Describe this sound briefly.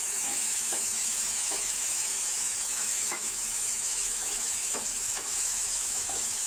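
Chopped tomatoes and onions frying in hot oil in a non-stick pan, a steady high sizzle, with light scrapes of a slotted spatula stirring them now and then. The tomatoes are being fried until soft.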